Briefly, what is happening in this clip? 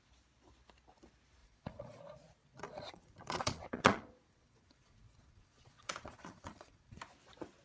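Clicks, knocks and rustles as the fabric work is handled and positioned.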